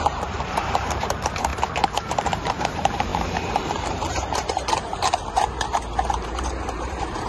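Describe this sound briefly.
Horses' hooves clip-clopping on asphalt as horse-drawn carriages trot past.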